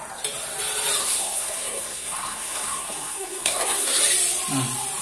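Spoonfuls of peyek batter with peanuts poured into hot frying oil in a wok, setting off a sizzling hiss that starts suddenly about half a second in and swells again with another spoonful a few seconds later.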